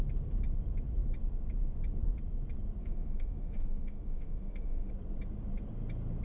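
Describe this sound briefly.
Motorhome driving on the highway: a steady low rumble of engine and road noise.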